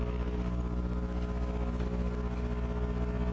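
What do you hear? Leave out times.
A custom-built 15-inch RE Audio Destroyer subwoofer, run free-air straight off a wall socket, buzzing a loud, steady mains hum as its cone is driven hard.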